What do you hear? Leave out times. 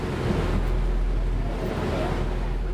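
Steady low drone of a tour boat's engine under wind buffeting the microphone and water washing past the hull.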